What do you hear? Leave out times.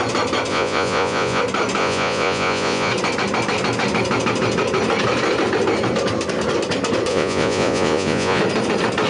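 Excavator-mounted hydraulic rock breaker hammering continuously into rock, a rapid, steady pounding heard over the excavator's running engine.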